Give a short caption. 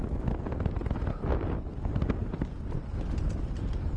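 Santa Cruz Bronson mountain bike riding fast down a dirt trail: wind buffeting the GoPro's microphone, tyres running over dirt and rocks, and the bike rattling with frequent sharp clacks.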